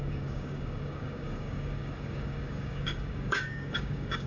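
Fingers mixing rice and egg curry on a stainless steel plate, with a few soft clicks and one sharp clink about three and a half seconds in. A steady low hum sits underneath.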